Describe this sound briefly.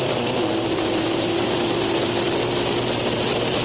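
Racing sidecar outfit's engine running hard, heard from the outfit itself with wind rush over the microphone. Its pitch holds steady between gear changes and steps several times.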